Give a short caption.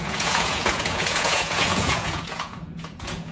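Plastic zip-top bag crinkling as it is handled and opened, with small clicks of pills.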